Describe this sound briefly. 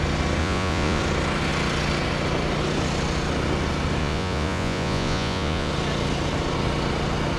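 Pressure washer running steadily: a constant engine-like drone with a steady low hum.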